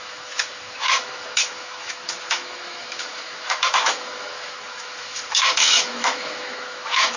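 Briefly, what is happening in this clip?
Metal cup-shaped valve lifters for a Subaru cylinder head clinking as they are picked out of a sorted drawer tray and handled: sharp clicks at irregular intervals, several in quick clusters. A faint steady hum lies underneath.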